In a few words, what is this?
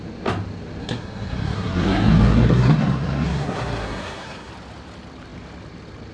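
boat engine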